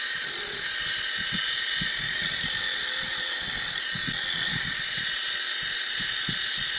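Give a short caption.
Small homemade disc sander, a DC can motor driving a sanding disc, running with a steady whine.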